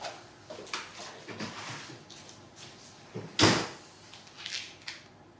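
Footsteps walking off, then a door shutting about three and a half seconds in, the loudest sound here, followed by a few fainter knocks.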